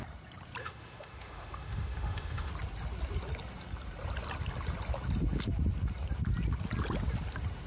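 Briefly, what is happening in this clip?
Water sloshing and splashing as people wade through shallow, knee-deep water.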